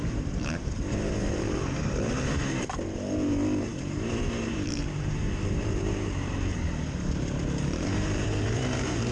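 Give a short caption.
KTM 350 EXC-F's single-cylinder four-stroke engine revving hard and dropping back over and over as the rider accelerates, shifts and brakes through the corners.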